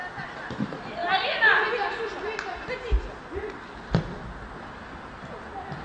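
Footballers' voices calling out on the pitch for a couple of seconds, then a single sharp thud of a football being kicked about four seconds in.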